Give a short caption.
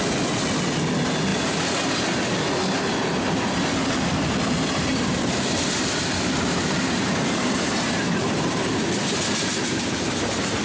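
Freight train cars rolling past close by at speed: the loud, steady noise of steel wheels running on the rails.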